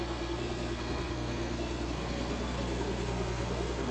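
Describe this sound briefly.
2003 Terex Pegson Metrotrak mobile jaw crusher running, its diesel power unit going steadily.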